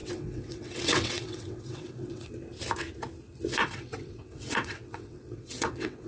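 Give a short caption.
A knife cutting green onions and ginger on a wooden chopping board: irregular sharp knocks each time the blade meets the board.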